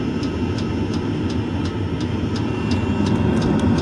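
Fuel-burning parking heater running: a steady low rumble of combustion from its flexible exhaust pipe, with an even light ticking about three times a second from its fuel dosing pump.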